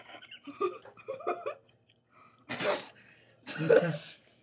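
A person coughing: brief choppy vocal sounds, then two hard coughs about a second apart, the second the louder.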